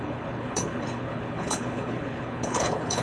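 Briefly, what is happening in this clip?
Metal tools and pieces clinking and knocking at a steel bench vise as they are handled and set down, in separate irregular clinks, a few of them in quick clusters, over a steady low hum.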